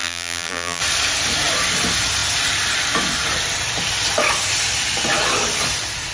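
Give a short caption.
Raw chicken pieces sizzling in hot oil with onions and spices in a frying pan.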